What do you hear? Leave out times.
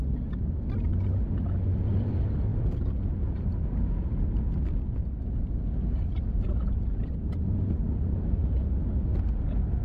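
Steady low rumble of a car driving along a highway, heard from inside the cabin, with a few faint clicks.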